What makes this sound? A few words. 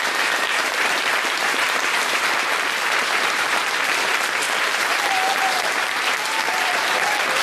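applause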